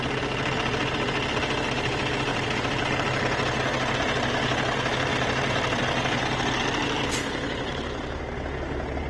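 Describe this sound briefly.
Cummins ISX15 inline-six diesel of a 2014 Peterbilt 367 idling steadily.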